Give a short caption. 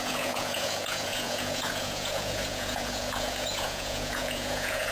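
Common warthog cropping and tearing short grass, a string of irregular snaps and clicks over a steady low hum.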